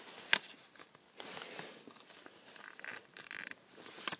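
A sheet of origami paper handled and folded in half, giving faint rustling and crinkling with a few light ticks, the sharpest about half a second in.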